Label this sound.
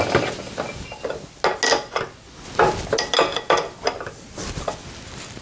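metal lathe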